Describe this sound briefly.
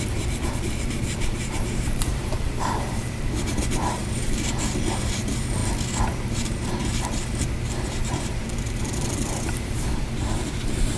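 Graphite pencil scratching across paper in short, irregular strokes as lines are drawn in, over a steady low hum.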